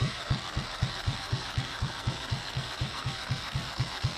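Yanmar 1GM single-cylinder diesel being cranked over on its starter motor for a compression test, its injector removed and a compression gauge fitted in its place. Steady rhythmic pulses of about six a second over the starter's whir, starting abruptly.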